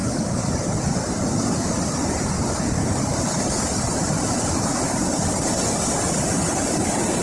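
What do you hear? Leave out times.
Pacific surf.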